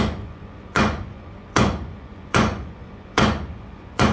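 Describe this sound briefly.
Blacksmith's hand hammer striking red-hot coil-spring steel on an anvil.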